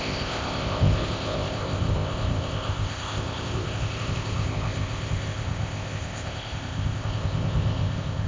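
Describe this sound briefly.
Busy night-time street traffic: a continuous mix of passing vehicle engines and tyre noise.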